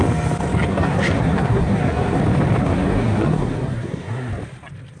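Outboard motor of an inflatable dinghy running at speed, with wind buffeting the microphone. About five seconds in the motor is throttled back and the sound drops sharply.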